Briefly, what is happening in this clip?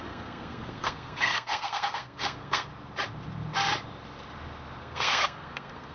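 Husqvarna electric chainsaw run in a dozen or so short bursts as small branches are cut off a fallen tree.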